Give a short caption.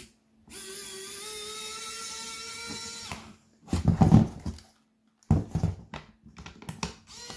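Battery-powered precision electric screwdriver's small motor whining as it drives out plastic screws, its pitch creeping up slightly.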